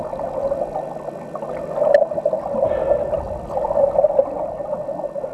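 River current heard underwater: a steady, dull rushing and gurgling that swells and fades slightly, with a faint click about one and a half seconds in.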